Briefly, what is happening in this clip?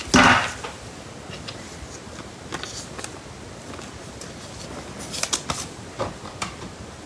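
Trading cards and foil card packs being handled: scattered light rustles and clicks.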